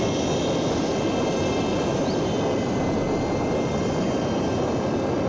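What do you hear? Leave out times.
Homemade electric RC airplane in flight: the motor and propeller whine steadily under a dense, even rush of noise.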